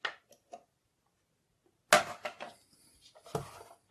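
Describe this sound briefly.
Scattered clicks and knocks of a Timex Sinclair 1000's plastic case and its cable plugs being handled as the cables are swapped between computers.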